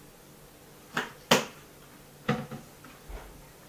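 Four light clicks and taps as painting materials are handled on a table, the loudest about one and a half seconds in.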